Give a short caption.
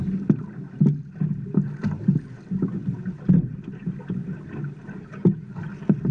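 River water rushing and slapping against a drift boat's hull, with many irregular knocks and the splash of oars dipping into the current.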